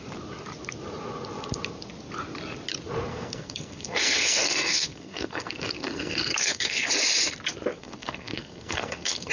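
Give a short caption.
Close-miked eating of jjapaghetti black bean noodles with green onion kimchi.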